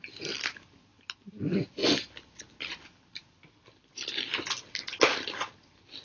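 Crunching and chewing of Tongku, a Korean wafer-and-chocolate cereal stick, with crinkling of its plastic packet as it is opened.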